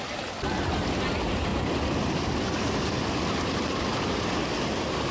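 Shallow surf washing in and swirling around in a steady rush of water, growing louder about half a second in.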